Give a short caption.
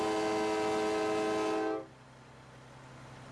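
A semi truck's diesel engine running hard.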